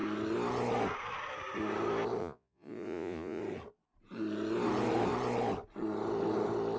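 Bear roaring: a series of loud, growling roars, each one to two seconds long, with short breaks between them.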